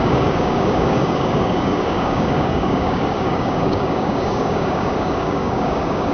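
Steady rumble and hum of metro station ambience in a concourse, easing slightly early on, with a faint high whine in the middle.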